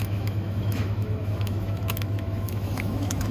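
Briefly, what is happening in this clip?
Steady low hum of a supermarket's refrigerated display cases, with crinkling and clicking of plastic food packs being handled.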